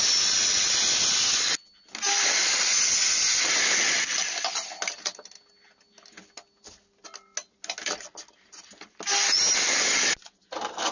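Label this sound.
metal chop saw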